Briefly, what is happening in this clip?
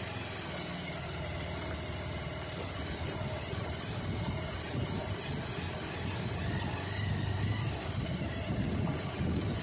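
Motorcycle engine running steadily while riding over a rough dirt track, with a constant rush of wind and road noise.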